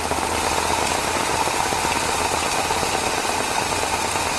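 Water in a pot simmering with a steady soft bubbling hiss, heated by a methanol soda-can stove whose flame is burning low as its fuel runs out.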